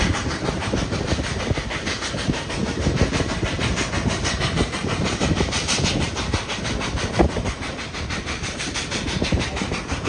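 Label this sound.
steam locomotive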